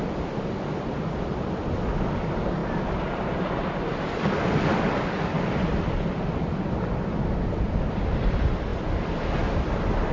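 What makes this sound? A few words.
ocean waves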